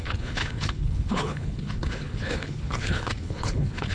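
Hiker's footsteps scuffing and crunching on a steep dirt-and-root trail, in an irregular series of steps.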